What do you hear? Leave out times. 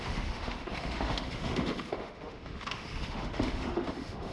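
Enduro mountain bike descending a rough dirt forest trail at speed: continuous clattering and rattling of the bike and tyres over bumps and roots, with many sharp knocks and a constant low wind rumble on the microphone.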